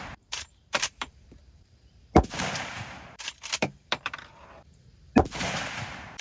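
A 30-30 Winchester lever-action rifle (Glenfield Model 30A, a Marlin 336) fired twice, about three seconds apart, each shot echoing and dying away over most of a second. Short metallic clicks of the lever being worked come before and between the shots, and the echo of an earlier shot fades out at the very start.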